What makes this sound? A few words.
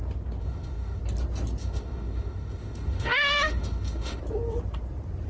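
cat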